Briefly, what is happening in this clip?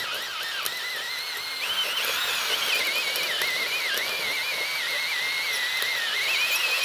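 Cordless drill turning slowly, its twist bit cutting into a Master Lock padlock's soft brass tumblers: a steady, wavering squeal over scraping and small ticks.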